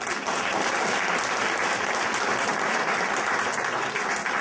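Audience applauding. The applause breaks out suddenly, holds steady, then begins to die away near the end.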